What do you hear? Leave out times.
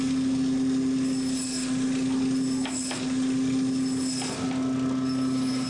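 Band saw running with a steady electric hum while frozen salmon are cut into steaks.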